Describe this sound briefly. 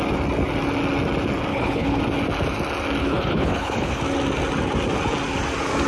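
Wind noise on the microphone while a Gary Fisher mountain bike is ridden along a paved street, over a steady rumble of tyres and road.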